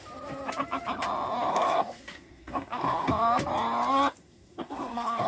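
Domestic hens clucking in several drawn-out bouts with short breaks between.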